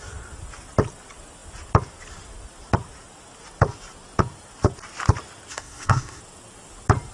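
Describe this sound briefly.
A ball being bounced by hand.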